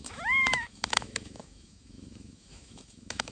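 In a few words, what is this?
kitten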